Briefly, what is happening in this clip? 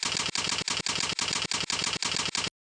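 Computer keyboard typing.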